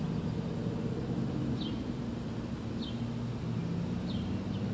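Steady low diesel drone of a LORAM rail grinder's engines running, with a bird's short falling chirps repeating every second or so.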